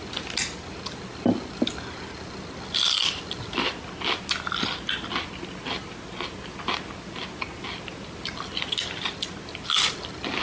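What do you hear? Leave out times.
Close-miked eating sounds: irregular crunching bites and chewing of lemon pepper chicken wings and celery sticks dipped in ranch, with a few louder crunches spread through.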